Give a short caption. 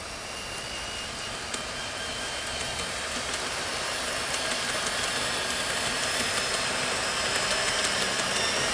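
Running noise of a 16-car KATO N-gauge E4 series Shinkansen 'Max Toki' model train: steady metallic rolling of its wheels on the track with a faint hum.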